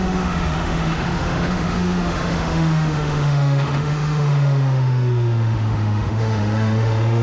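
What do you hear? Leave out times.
Mitjet 2L race car's engine heard from inside the cockpit, pulling hard up through the gears.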